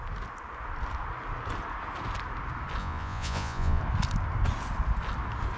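Footsteps crunching on dry dirt and pine needles, with light rustling and scattered small clicks.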